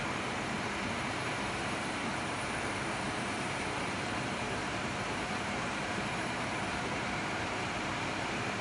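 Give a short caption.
Concrete pump truck's diesel engine running steadily under load, driving the hydraulics as the pump boom is unfolded.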